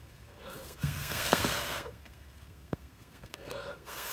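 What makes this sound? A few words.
blowing breath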